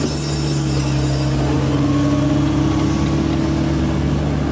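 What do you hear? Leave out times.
PC120 hydraulic excavator's diesel engine and hydraulics running, heard from inside the cab, with a steady whine.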